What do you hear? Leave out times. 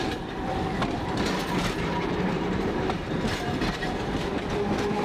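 A Ramleh-line tram running past close by in heavy street traffic.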